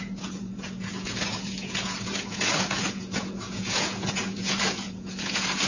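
Clear plastic bag of celery crinkling and rustling in irregular crackles as it is handled, over a faint steady hum.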